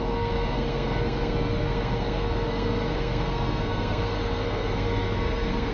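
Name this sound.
lifting jack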